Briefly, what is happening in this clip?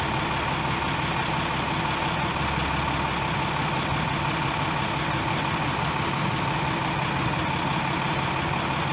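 International MaxxForce 10 9.3-litre inline-six turbo diesel engine of a bucket truck running steadily at idle.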